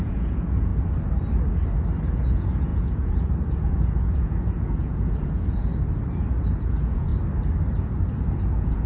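Steady outdoor background noise: a low rumble with a constant thin high-pitched whine over it.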